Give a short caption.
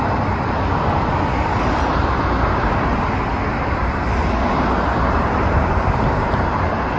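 Road traffic at a city intersection: cars passing and pulling away over a steady hum of traffic.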